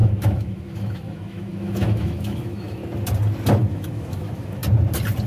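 Steel ice pick stabbing and chipping a block of ice in a metal tray: sharp, irregular cracks and clicks, about one or two a second. Underneath, a motor vehicle engine runs steadily.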